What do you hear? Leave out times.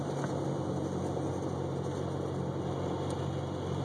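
Cabin noise of a light single-engine propeller plane on final approach and landing: a steady engine and propeller drone under a rush of air noise.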